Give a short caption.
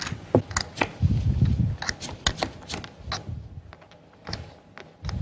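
Poker chips clicking and clattering as they are handled at the table: a run of sharp, irregular clicks.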